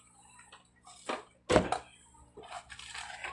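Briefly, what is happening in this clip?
Scattered light clicks and taps of soldering work at an amplifier's circuit board.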